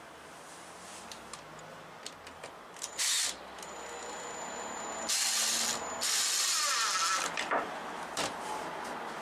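AEG cordless driver running in bursts as it drives screws into a timber sleeper: one short burst about three seconds in, then two longer runs between about five and seven and a half seconds.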